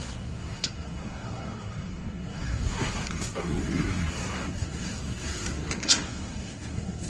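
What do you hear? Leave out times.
Hand tools working on a metal fitting of a truck's fuel system: sharp metallic clicks and knocks.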